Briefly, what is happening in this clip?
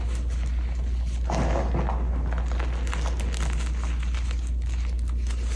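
Hands squeezing and crumbling soft dyed gym chalk blocks: irregular small crunches and crackles, with a few heavier crushing spells, over a low steady hum.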